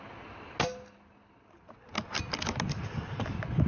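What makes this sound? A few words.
air rifle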